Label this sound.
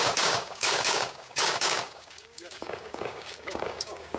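pistol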